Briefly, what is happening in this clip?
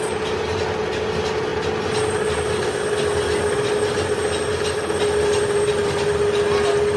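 Metal lathe cutting the flange face of a tractor rear axle half shaft: a steady machining whine over the rough scrape of the cut as metal curls come off.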